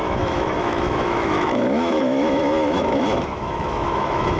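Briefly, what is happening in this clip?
Kawasaki KDX220's two-stroke single-cylinder engine running under load as the dirt bike is ridden along a trail, its pitch rising and falling again and again with the throttle, heard close from on the bike.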